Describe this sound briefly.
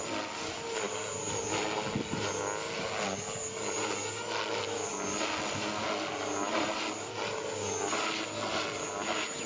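JR Forza 450 radio-controlled helicopter flying aerobatic manoeuvres: a continuous rotor and motor whine whose pitch keeps sweeping up and down as it manoeuvres.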